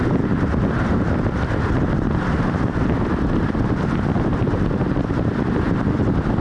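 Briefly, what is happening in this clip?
Steady road and wind noise of a car driving at speed: a constant rush of tyres and air.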